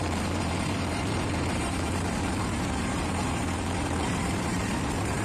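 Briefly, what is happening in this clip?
Dense fireworks barrage, many shells bursting and crackling together so closely that they merge into one loud, steady rumble.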